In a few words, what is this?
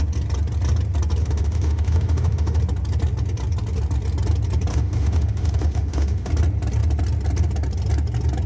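race car engine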